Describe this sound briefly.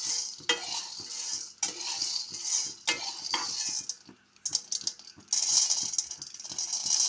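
Green coffee beans being stirred and scraped around a metal pan with a perforated metal spatula during hand roasting.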